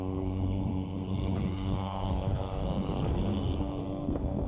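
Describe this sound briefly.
Model tug plane's propeller engine running at high power as it tows the glider off the ground and into a climb, rising in pitch as it opens up.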